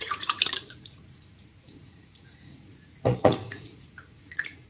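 Wet gelatin and nata de coco cubes being handled in a glass bowl: a sharp click at the start, a brief run of squelchy clicks, then a louder thump about three seconds in.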